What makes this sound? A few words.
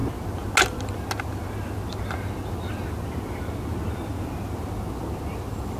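camera battery cover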